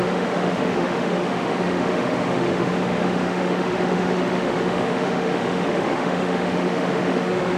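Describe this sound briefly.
Steady ventilation hum with a low, even tone underneath.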